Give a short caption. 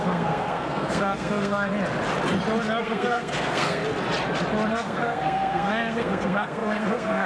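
Several men talking close together over the steady noise of an arena crowd, with no single voice standing out.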